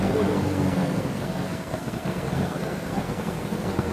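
Helicopter running on the ground after landing, a steady low hum, with indistinct voices in the background.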